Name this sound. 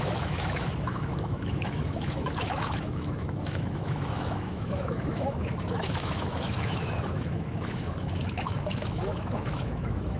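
waves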